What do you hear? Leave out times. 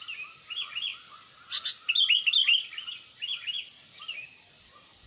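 Sooty-headed bulbuls (kutilang) calling.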